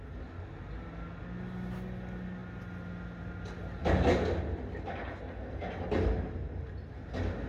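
Mack McNeilus front-loader garbage truck hoisting a dumpster over its cab: the engine runs up and the hydraulics hum steadily as the forks lift. About three and a half seconds in there is a loud metallic clatter as the dumpster tips over the hopper, then several more bangs about a second apart.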